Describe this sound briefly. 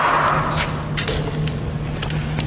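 Light hammer taps on galvanized steel framing track.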